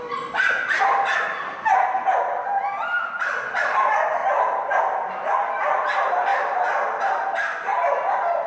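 Dogs in shelter kennels barking and yipping continuously, many short calls overlapping one another.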